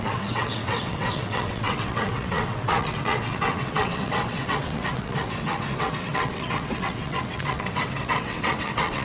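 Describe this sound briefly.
Golden retriever panting with quick, even breaths.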